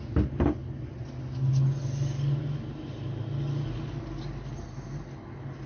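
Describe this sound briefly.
A steady low hum runs throughout.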